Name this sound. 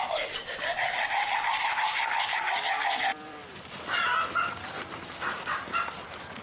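toothbrush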